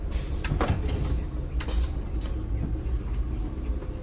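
City bus on the move, heard from inside: a steady low engine and road rumble, with a few short rattles or knocks from the body about half a second in and again about two seconds in.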